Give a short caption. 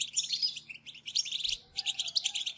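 Several European goldfinches twittering in rapid, high, overlapping chirps, the goldfinch chatter that keepers call batbata. The chirping comes in long bursts broken by short pauses.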